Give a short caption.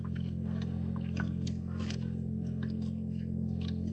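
A steady low hum, with water splashing and dripping irregularly over it.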